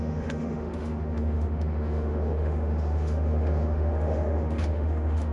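A steady low rumble with a few faint, irregular footsteps as the footbridge is crossed.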